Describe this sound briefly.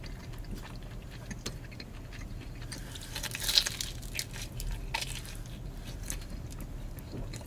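A man chewing mouthfuls of pizza close to the microphone: irregular small wet clicks and crunches throughout.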